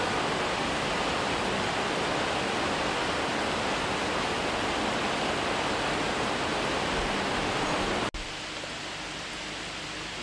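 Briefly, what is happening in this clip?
Water pouring over a low stone weir in a shallow stream, a steady, even rushing.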